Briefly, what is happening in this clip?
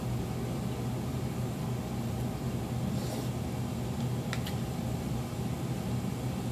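A steady, loud hum from a running appliance fan, unchanging throughout, with a few faint small clicks and taps.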